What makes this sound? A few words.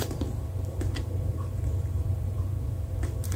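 book pages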